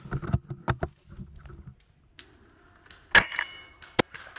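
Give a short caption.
Airsoft gunfire.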